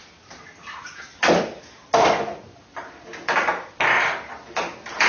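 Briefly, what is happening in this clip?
Bathwater splashing and sloshing as a toddler moves in the tub.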